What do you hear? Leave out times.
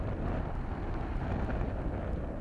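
Wind rushing over a Radian powered glider's onboard keychain camera in flight, a steady, loud, low rumble.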